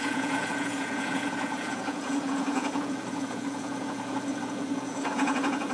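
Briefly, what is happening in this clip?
Drill press motor running steadily while a small bit is plunged again and again into a maple and mahogany cutting board.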